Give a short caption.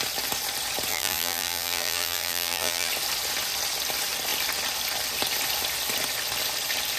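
Thin slices of salted beef frying in hot oil in a nonstick skillet: a steady sizzle with fine crackling.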